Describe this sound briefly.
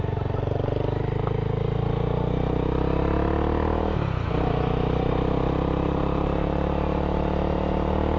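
Motorcycle engine running under way, its pitch climbing steadily as it pulls.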